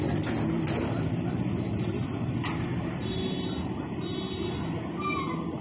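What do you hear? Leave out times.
Street noise.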